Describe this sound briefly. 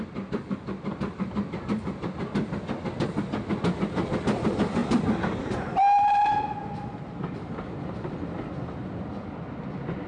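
GWR Small Prairie 2-6-2 tank engine No. 5542 working a train, its two-cylinder exhaust beating evenly and growing louder as it approaches.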